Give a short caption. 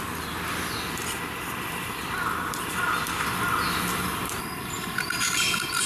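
A small knife whittling a wooden stick into a spoon.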